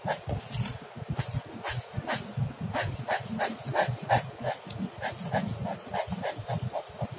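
Ballpoint pen sketching on sketchbook paper: quick, light scratching strokes, about three a second.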